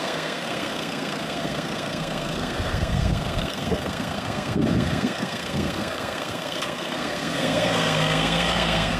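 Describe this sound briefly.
Mahindra Alturas G4's 2.2-litre turbo-diesel engine working at low speed as the SUV crawls over dirt mounds, with a few low thumps.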